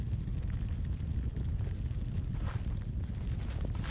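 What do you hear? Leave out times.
Wind buffeting the pole-mounted camera's microphone in a steady low rumble while skiing through deep powder.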